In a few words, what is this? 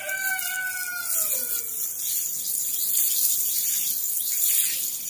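watering can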